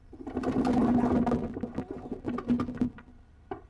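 A long, rasping wooden creak with a steady pitch as a backyard playset's wooden climbing wall gives under a man's weight, lasting nearly three seconds. A short creak comes again near the end. The flimsy wall is yielding to the load.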